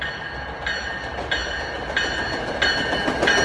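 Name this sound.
train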